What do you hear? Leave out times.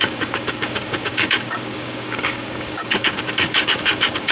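Handling noise from a rubber-band loom bracelet and metal crochet hook being held and moved.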